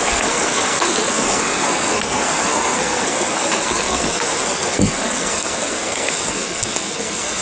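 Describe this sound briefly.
Rushing water of a stream, even and steady, with a steady high-pitched hum above it. A few short knocks are scattered through it.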